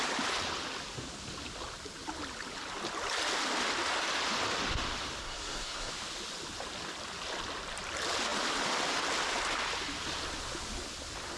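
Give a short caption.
Mediterranean waves breaking and washing onto the shore, swelling in about six surges with a softer hiss of water between them.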